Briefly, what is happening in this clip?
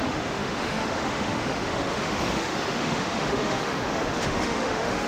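Churning whitewater of a Ganges river rapid around the raft: a steady, even rush of water.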